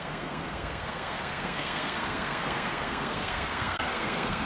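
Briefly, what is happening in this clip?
City street ambience.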